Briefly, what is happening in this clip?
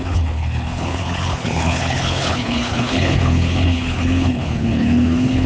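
Jeep Grand Cherokee (WJ) engine held at high revs under heavy load as it climbs a snowy hill, its wheels spinning and throwing snow.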